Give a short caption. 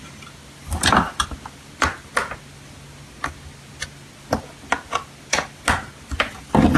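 Irregular small clicks and taps from small screws and ABS plastic case parts being handled and fitted together.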